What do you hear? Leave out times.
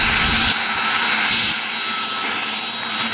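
Small twin-turbofan business jet, a Beechcraft Premier I, taxiing at low power: a steady high whine over a constant rush of jet noise.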